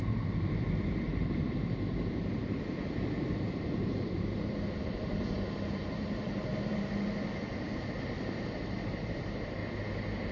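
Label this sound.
space sonification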